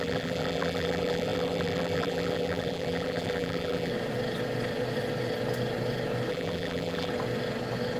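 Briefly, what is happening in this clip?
Steady electrical hum from a running kitchen appliance such as a fan. A few light clicks sound over it.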